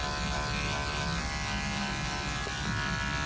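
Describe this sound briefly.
Andis five-speed electric dog clipper running with a steady buzz as it shaves a matted coat down close to the skin.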